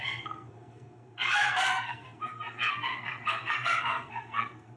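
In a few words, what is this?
puppy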